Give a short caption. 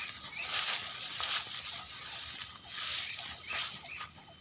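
Chicken clucking in a quick run of short calls in the quieter middle.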